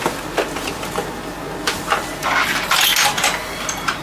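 Scattered light clicks, then a short clatter about two and a half seconds in as a desktop computer's CD-ROM tray closes with a software disc in it.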